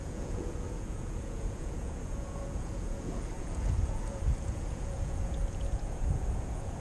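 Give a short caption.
A baitcasting rod cast, with wind and handling buffeting the microphone.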